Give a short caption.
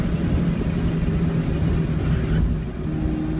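Car engine heard from inside the cabin while lapping a race track under throttle at high revs.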